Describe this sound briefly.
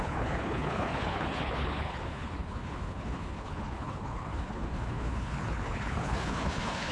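Surf breaking on the beach and wind buffeting the microphone.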